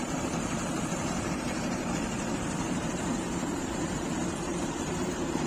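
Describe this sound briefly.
Tractor-mounted combine harvester working through standing wheat: the New Holland tractor's diesel engine runs steadily under load, driving the header, reel and threshing machinery, with an even, unbroken machine noise.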